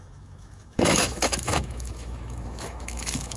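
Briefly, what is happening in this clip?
A soapy wash mitt wiping over a car's wet body panels.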